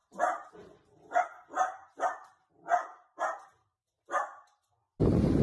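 A dachshund barking repeatedly: about eight sharp, separate barks. Near the end they give way abruptly to a steady rush of wind on the microphone.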